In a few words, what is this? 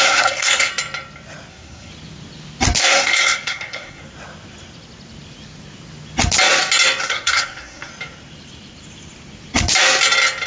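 air rifle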